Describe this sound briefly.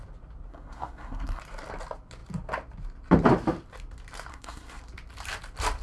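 Plastic wrapping crinkling and tearing as a sealed 2018 Topps Tier One baseball card box is opened and the wrapped pack inside pulled out.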